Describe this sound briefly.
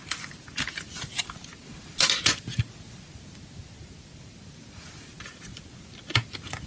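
Handling a plastic CD jewel case: scattered sharp clicks and snaps of the case being opened and handled, with stretches of paper rustling and sliding as a folded poster insert is taken out and unfolded.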